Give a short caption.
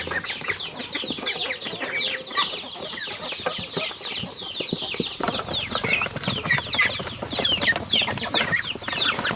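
A flock of young ducklings peeping without pause, many short high peeps falling in pitch and overlapping, as they crowd around feed.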